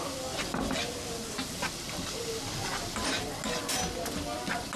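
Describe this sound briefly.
A spoon stirring and scraping sliced tomato, onion and sweet pepper around a dry nonstick pot, with irregular knocks against the pot, while the vegetables sizzle lightly as they sauté without oil.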